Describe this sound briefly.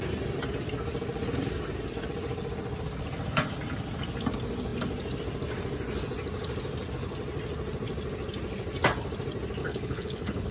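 Battered oyster balls deep-frying in hot oil: a steady sizzle and bubbling. A few sharp metal clicks come from the spatula striking the steel fryer.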